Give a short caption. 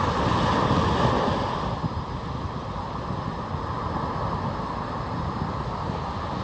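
Small sea waves breaking and washing up on a sandy beach.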